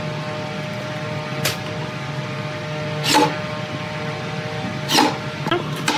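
A few short knocks and clatters of hardware and a cordless driver being handled against a wooden shutter panel, the two loudest about three and four and a half seconds in, over a steady low hum.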